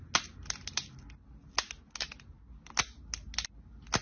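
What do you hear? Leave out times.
Hands squeezing and pressing slime, giving a dense run of sticky clicks and pops.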